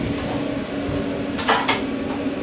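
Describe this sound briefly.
Steady hum of food-truck kitchen equipment, with scattered sharp clinks and knocks of utensils and containers being handled.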